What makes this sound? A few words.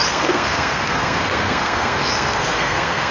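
bird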